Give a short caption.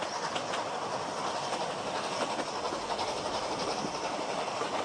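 Narrow-gauge steam train running, its carriage wheels clattering and squealing on the rails.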